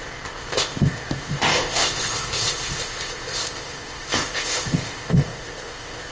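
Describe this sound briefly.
Plastic shrink wrap being slit and peeled off a cardboard trading-card box, with scattered knocks as the box is handled.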